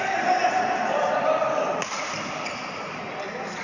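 Badminton doubles rally: rackets striking the shuttlecock, with one sharp hit about two seconds in, and players' footwork on the court, over voices in the hall.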